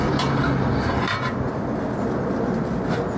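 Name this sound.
tyre lever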